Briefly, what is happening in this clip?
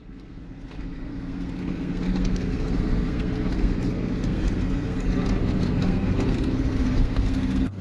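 A car driving.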